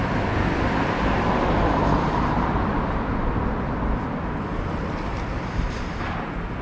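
Street traffic noise from the adjoining road: a passing vehicle's hiss swells to a peak about two seconds in, then fades.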